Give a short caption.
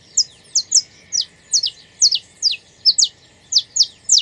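Saffron finch (canário-da-terra, Sicalis flaveola) singing.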